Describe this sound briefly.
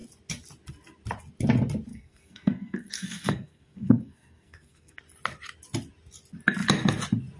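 Plastic rice paddle scraping and tapping against a metal cake tin as a sticky biscuit-and-Nestum mixture is spread and patted flat. The scrapes and taps come irregularly.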